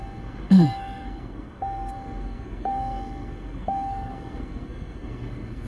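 A car's warning chime: one held tone, repeating about once a second five times and stopping about four and a half seconds in. A short falling vocal sound from the woman about half a second in is the loudest moment.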